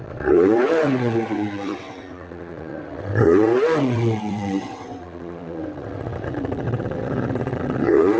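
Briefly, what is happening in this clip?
MBK Booster scooter's tuned 70cc Minarelli two-stroke engine revved repeatedly in short blips on a paddock stand, each one rising sharply and falling back.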